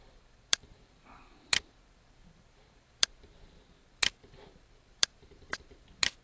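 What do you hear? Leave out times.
Computer mouse button clicking about a dozen times at uneven intervals, often in pairs, as photos are dragged and dropped.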